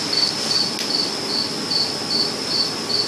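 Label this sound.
cricket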